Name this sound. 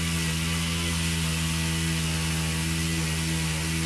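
chainsaw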